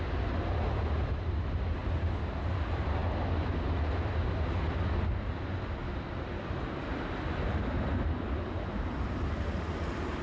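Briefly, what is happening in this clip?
Boeing 747 freighter turbofan engines at high thrust on the runway.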